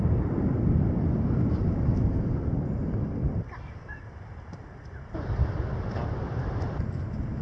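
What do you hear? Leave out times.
Outdoor wind noise on the microphone with surf, changing abruptly at several edits.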